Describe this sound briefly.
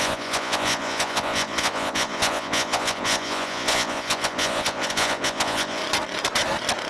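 Ford Mustang GT V8 engines held against a two-step launch limiter.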